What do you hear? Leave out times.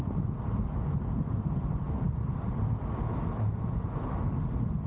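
Steady low rumble of road and wind noise from a car driving.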